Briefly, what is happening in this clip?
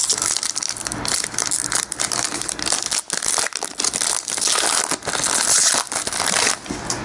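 Foil wrapper of a 2013 Elite football card pack being torn open and crinkled by hand.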